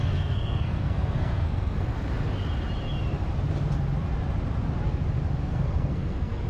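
Motorbike and car engines in slow, congested street traffic, a steady low rumble. A faint high-pitched tone sounds briefly at the start and again about three seconds in.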